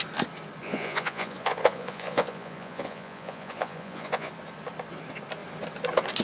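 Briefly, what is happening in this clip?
Screwdriver backing self-tapping screws out of a Victor VC97 multimeter's plastic case: faint, scattered clicks and scratches of the driver tip in the screw heads and of the plastic housing being handled.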